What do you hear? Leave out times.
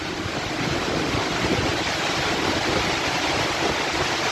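Torrential thunderstorm rain pouring onto a road and pavement, a loud steady hiss.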